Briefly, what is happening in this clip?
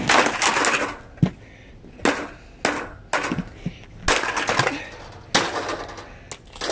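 Plastic stand fan being broken apart.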